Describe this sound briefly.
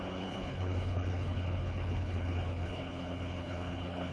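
Yamaha FZ-09 motorcycle's three-cylinder engine pulling away.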